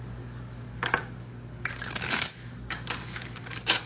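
A deck of cards shuffled by hand: a few sharp taps, a quick flurry of card clicks about one and a half seconds in, then several more taps.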